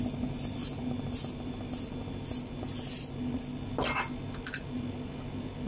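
Silicone spatula stirring milk in a kadai, scraping across the pan in short strokes about twice a second, then a sharp knock about three and a half seconds in. A faint steady hum runs underneath.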